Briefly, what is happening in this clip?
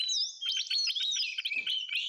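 Many small cage birds chirping and twittering at once, quick high calls overlapping almost without a break.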